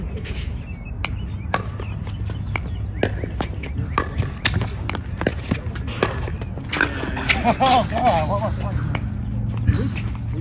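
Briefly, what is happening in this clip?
Pickleball paddles hitting a plastic pickleball back and forth in a long rally.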